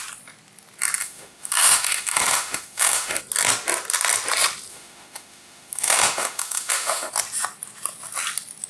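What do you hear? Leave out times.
Scissors snipping repeatedly at sewn-in fabric labels, in short irregular cuts with pauses between them.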